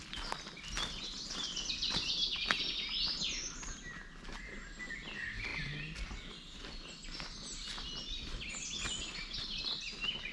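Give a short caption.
Several songbirds singing in woodland, with overlapping chirps and warbled phrases throughout.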